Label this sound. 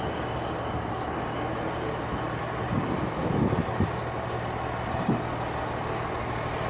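diesel train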